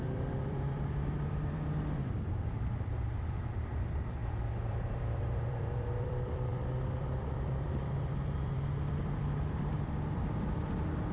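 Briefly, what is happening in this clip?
Motorcycle engine running under way, rising in pitch through the gears.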